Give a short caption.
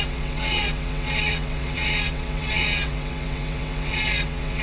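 A diamond burr in a rotary engraving handpiece grinds into a wine glass in short, quick strokes, each one pressed in and flicked off.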